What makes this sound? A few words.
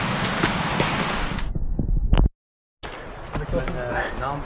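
footsteps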